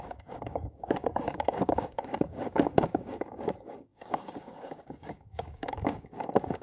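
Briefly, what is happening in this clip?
A deer hide being tanned into buckskin, pulled back and forth over the edge of a plastic sawhorse to break it down and soften it: an irregular run of rubbing, scraping and crinkling noises.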